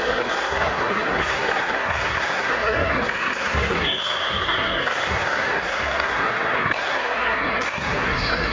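Echoing sports-hall noise with a volleyball bouncing on the wooden floor several times, and a short, steady referee's whistle blast about three and a half seconds in, signalling the next serve.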